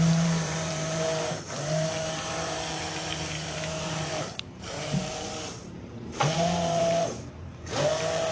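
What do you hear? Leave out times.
Electric immersion (stick) blender whipping a thick cream in a steel pot: a steady motor whine that stops and starts again several times.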